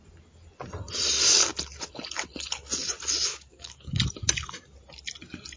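A person eating Indomie instant noodle soup: chewing, with two louder noisy stretches about one and three seconds in, then a run of small clicks.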